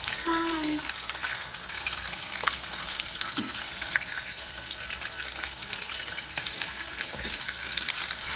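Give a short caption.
Fish frying in hot oil in a pan: a steady sizzle dotted with many small crackling pops.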